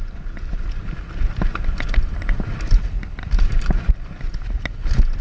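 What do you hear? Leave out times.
Mountain bike descending a rough dirt trail at speed: wind rumbling on the microphone, with frequent sharp clatters and rattles from the bike over bumps.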